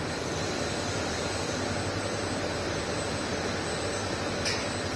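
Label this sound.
machinery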